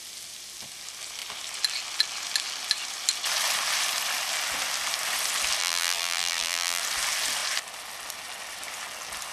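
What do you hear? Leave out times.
Light clicks and taps of a silicone spatula among whole spices in a pan.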